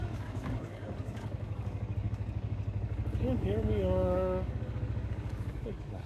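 Golf cart running along, a steady low pulsing engine drone. Near the middle a person's voice calls out, rising and then held for about a second.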